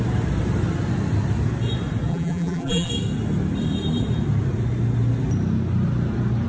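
Road traffic running steadily in a low, continuous rumble, with a few brief high-pitched tones about two, three and four seconds in.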